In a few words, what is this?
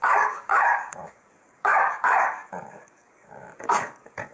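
dog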